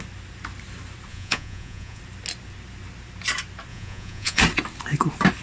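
Light ticks about once a second, then a burst of small knocks and clatter near the end as hands and tools handle the inverter's circuit board.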